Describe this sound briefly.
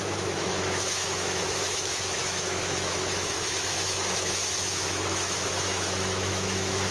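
Motorboat engine running steadily at constant speed, under loud wind noise on the microphone and rushing, splashing water.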